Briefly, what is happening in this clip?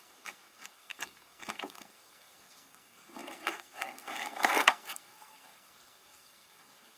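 Irregular sharp taps and clicks of hard objects being handled.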